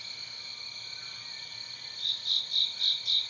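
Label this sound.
cricket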